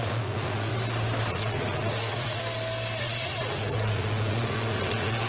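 Fabtek FT-133 tracked harvester running steadily while its two-roller harvester head saws through a pine log. A bright hiss with a faint whine is heard from about two seconds in, lasting about two seconds.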